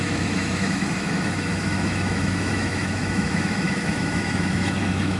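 Rice combine harvester's engine running steadily as it cuts through the crop: an even, unbroken drone with a thin constant whine above it.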